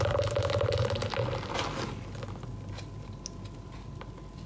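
Thick blended spinach juice pouring from a blender jar onto a paper-towel-lined strainer, splashing and gurgling, tapering off about two seconds in; then only a few faint ticks.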